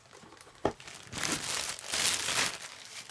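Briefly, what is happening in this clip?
Packaging crinkling and rustling as the jump starter is pulled out and unwrapped, in several bursts.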